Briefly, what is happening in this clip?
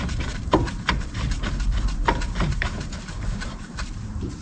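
Irregular metallic clicks and knocks from hand tools and bolts while a Brembo four-piston brake caliper is fitted to a car's front hub, over a low rumble.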